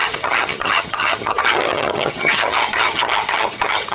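Hand sanding on the edge of a walnut board held in a bench vise: a sanding block rubbed back and forth in quick, repeated scratchy strokes.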